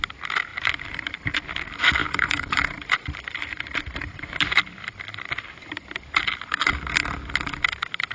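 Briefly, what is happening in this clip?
Underwater noise picked up through a submerged camera's housing: a muffled hiss of water with scattered sharp clicks and knocks. There are several louder rushing surges.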